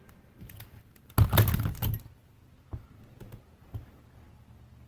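Hand staple gun driving staples through vinyl into a quad-bike seat base: a loud cluster of clacks and handling knocks about a second in, then single sharp clicks about two and a half and three and a half seconds in.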